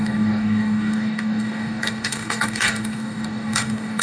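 Plastic snap-fit clips of a Samsung laptop's upper screen frame clicking as the piece is pressed back into place: a run of sharp clicks from about two seconds in, the loudest just before three seconds, over a steady low hum.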